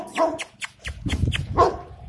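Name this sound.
dog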